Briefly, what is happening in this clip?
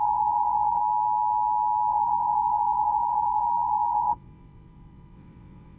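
Emergency Alert System attention signal.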